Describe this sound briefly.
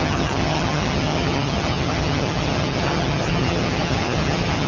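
Clear, shallow mountain river rushing over stones in a steady hiss, with wind now and then rumbling on the microphone.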